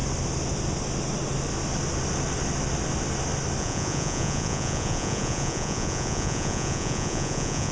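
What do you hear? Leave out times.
Helicopter heard from inside the cabin in steady cruise: rotor and engine make a loud, unchanging drone with a strong low hum.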